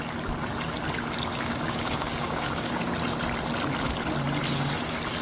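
Pot of rabbit stew simmering on a gas stove: a steady, even hiss of bubbling liquid.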